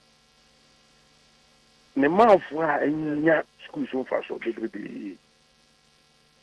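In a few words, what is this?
speech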